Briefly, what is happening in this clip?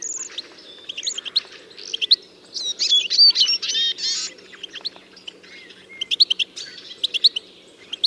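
Small songbirds singing.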